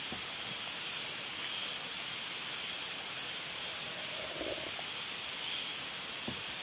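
Steady high-pitched hiss of outdoor background ambience, with a single light knock about six and a half seconds in as a metal camping mug is set down on a wooden table.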